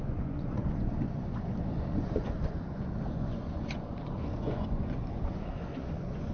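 Wind noise on the microphone and water around a small open boat, with a low steady hum underneath and a few light clicks, the sharpest about three and a half seconds in.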